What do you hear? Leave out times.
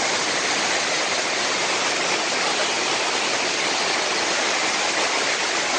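Water cascading over rocks, a steady rushing hiss.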